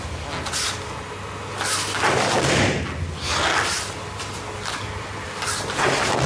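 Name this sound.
kick on mitt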